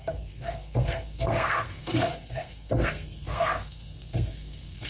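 Ghee, butter and cumin seeds frying in a pan with a light sizzle, while a slotted spatula stirs and scrapes through it in irregular strokes.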